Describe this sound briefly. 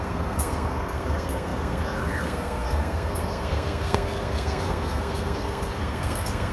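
Outdoor ambience: a steady low rumble with a faint steady hum, and scattered short bird chirps over it.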